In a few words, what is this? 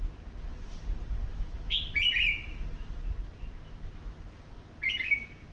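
bulbul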